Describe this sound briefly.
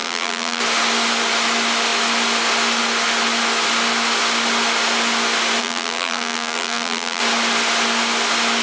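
Lobster-warehouse pumps running: a loud, steady hum with one constant low tone over an even hiss.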